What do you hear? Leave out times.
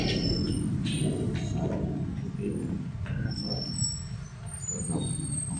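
Steady low rumble of street traffic.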